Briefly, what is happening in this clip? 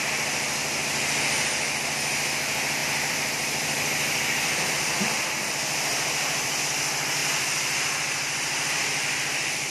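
Paint spray gun hissing steadily as it sprays paint onto steel frames, over a steady low hum.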